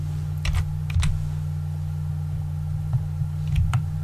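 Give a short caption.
A handful of sharp, separate clicks from a computer mouse and keyboard, spread out with pauses between them, over a steady low hum.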